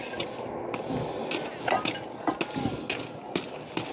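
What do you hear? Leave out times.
Irregular clinks and knocks of hard objects being handled, about a dozen in all.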